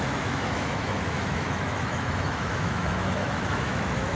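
Steady noise of city street traffic, with cars driving past on a busy multi-lane road.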